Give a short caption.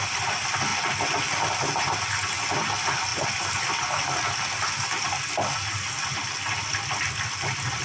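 Pigeon frying in hot oil in a lidded pot: a steady sizzling hiss with scattered crackles and pops.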